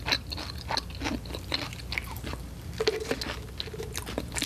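Close-miked crunching and chewing of a crispy fried hash brown: irregular crisp crunches between quieter chewing.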